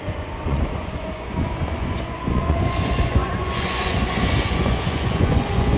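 Electric suburban local train running, heard from an open doorway: a rough rumble of wheels on track that grows louder. About two and a half seconds in, a high, steady wheel squeal comes in and strengthens about a second later.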